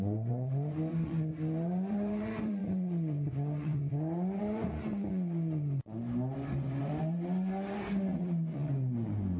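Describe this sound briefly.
Toyota Vios four-cylinder engine heard through an aftermarket HKS exhaust with a re-done elbow pipe, being revved.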